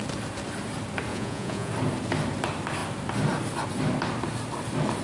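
Chalk writing on a chalkboard: irregular light taps and short scratching strokes as letters are written out.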